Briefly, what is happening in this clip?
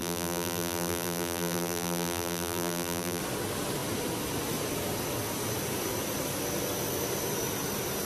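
Double-head blown-film extrusion machine running: a steady rush of air and motor hum from its cooling blowers and extruder drive motors, with a faint high whine held throughout.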